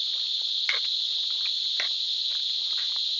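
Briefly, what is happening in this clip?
Continuous high-pitched insect chorus, steady throughout. A few short knocks and scrapes of a spatula stirring in a metal pan.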